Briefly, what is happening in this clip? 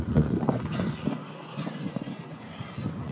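The small 260 electric motor and gearbox of a 1/12 scale MN99S RC crawler whining as it crawls over rock, with wind buffeting the microphone in an uneven low rumble.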